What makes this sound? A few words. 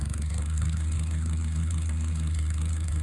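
ATV engine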